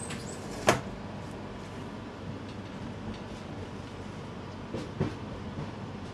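Running noise heard from inside a moving express-train passenger coach: a steady rumble with light rattles. A sharp clack comes about half a second in, and a couple of smaller knocks come near the end.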